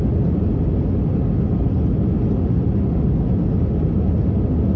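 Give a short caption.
Inside an Airbus A319 cabin on the takeoff roll.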